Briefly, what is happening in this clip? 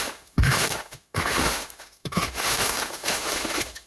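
A hand tool cutting wood.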